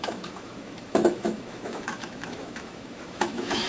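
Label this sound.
power screwdriver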